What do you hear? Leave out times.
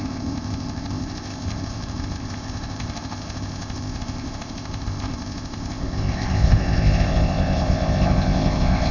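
Class 08 diesel shunter's English Electric six-cylinder engine running with a steady low throb as it hauls coaches.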